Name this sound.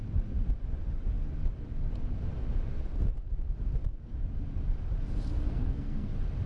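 wind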